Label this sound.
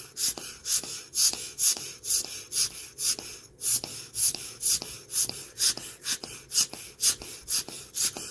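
wristwatch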